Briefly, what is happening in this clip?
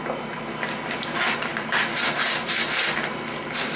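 MRE foil retort pouch being cut and torn open with a knife.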